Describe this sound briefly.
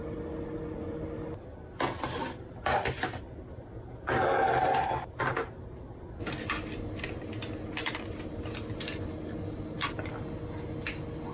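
Kitchen handling sounds: chopsticks and a fork clicking against a plastic colander, a frying pan and lunch-box containers as pasta is moved and packed.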